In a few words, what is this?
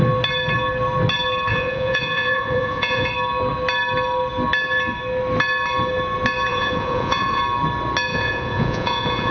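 locomotive bell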